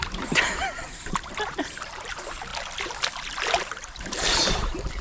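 Swimming-pool water splashing and lapping right at a camera held at the surface while a man swims, with many small irregular splashes and a louder splash about four seconds in.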